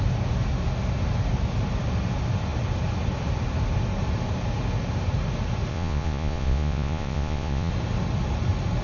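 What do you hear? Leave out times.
Steady low rumble of a truck driving, heard from inside the cab: engine and road noise.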